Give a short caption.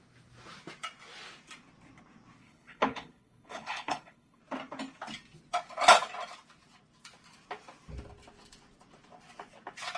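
Irregular metallic clinks and scrapes: a steel putty knife worked against the sheet-metal vent blower hood of a power-vent water heater, prying at its stuck seal. One louder clank comes late on.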